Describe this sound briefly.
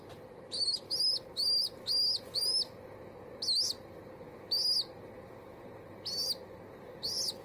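Young pigeon squabs peeping: short, high, squeaky calls repeated in quick runs of one to four, with brief pauses between runs.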